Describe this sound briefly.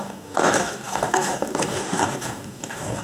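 Hands rummaging through a cardboard box of boxed fireworks: small cardboard packages rustling and knocking against each other and the box.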